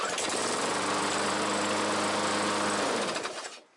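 Walk-behind petrol lawn mower's small engine restarted without priming, catching at once and running steadily. About three seconds in it is shut off and winds down.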